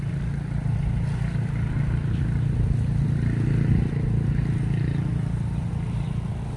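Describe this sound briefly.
A small engine passing by.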